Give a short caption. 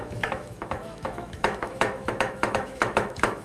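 Serving utensils, a spatula and a fork, knocking and scraping against a ceramic baking dish and plates: a run of irregular light clinks and taps.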